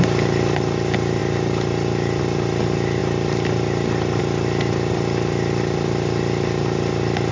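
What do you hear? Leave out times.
Small electric air compressor running with a steady hum while it feeds air to a model beam steam engine at about 7 psi. A few light clicks now and then.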